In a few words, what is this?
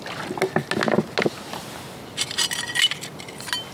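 water pouring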